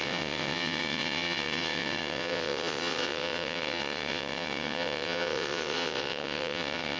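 Class 390 Pendolino electric train passing at speed close by: a steady rush of wheels on rail and air with a low hum, swelling twice as bogies go past and starting to fade near the end as the last coaches draw away.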